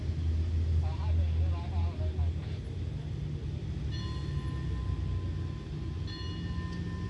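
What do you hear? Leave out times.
A diesel-electric train at a station.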